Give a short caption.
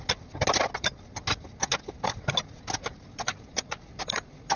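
Metal cutlery and kitchen utensils clinking and clattering in irregular sharp clicks as washed dishes are dried with a towel and put away.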